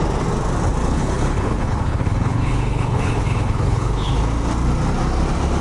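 Honda CB 150F single-cylinder motorcycle riding along, its engine running steadily under a dense rumble of road and wind noise. A brief high tone sounds about two and a half seconds in.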